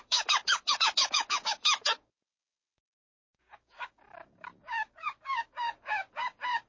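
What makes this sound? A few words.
squirrel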